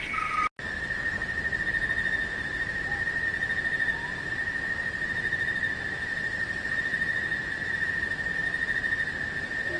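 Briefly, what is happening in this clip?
Insects droning: one steady high-pitched trill that runs on without a break.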